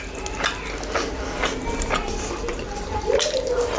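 Wet squelching and smacking of rice and curry gravy being mixed and squeezed by hand on a plate, with a sharp wet click about every half second.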